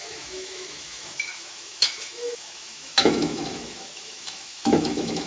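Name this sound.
food in syrup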